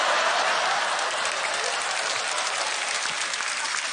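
Studio audience applauding. It starts suddenly and is loudest at first, then slowly dies down.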